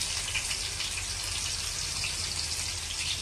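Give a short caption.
Rava-coated pomfret shallow-frying in hot oil in a cast-iron pan.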